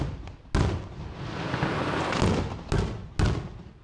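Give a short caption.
Fireworks display.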